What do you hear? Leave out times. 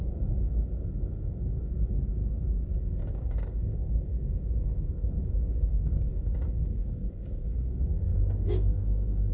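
Car driving on a city street, heard from inside: a steady low rumble of engine and road noise, with a few faint clicks and knocks along the way.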